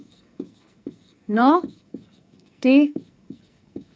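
Dry-erase marker writing on a whiteboard: a handful of short, soft scratchy strokes as a word is written out, broken by a woman's voice slowly sounding out two syllables, which are the loudest sounds.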